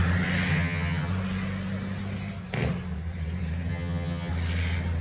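Heavy truck's diesel engine running steadily, with a single sharp knock just under three seconds in.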